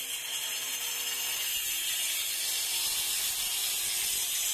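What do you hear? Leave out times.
Handheld angle grinder with a cutting disc running loud against a masonry wall, the disc grinding a groove and the motor's whine wavering up and down as the load changes.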